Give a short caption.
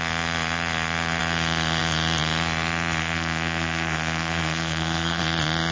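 Davies Charlton 1cc two-stroke model diesel engine running steadily, driving its propeller, with one even pitch that wavers slightly now and then.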